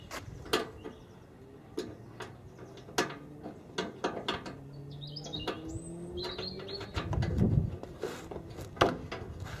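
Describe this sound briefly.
Small birds chirping in three short runs of quick, falling notes, over scattered sharp clicks and taps of metal nuts and washers being fitted by hand to a car's front wing.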